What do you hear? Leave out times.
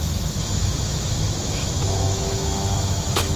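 Umarex Surge break-barrel air rifle shooting.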